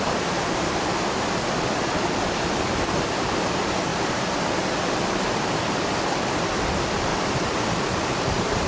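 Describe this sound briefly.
Flash-flooded mountain stream, swollen and muddy, rushing loudly and steadily through a gorge.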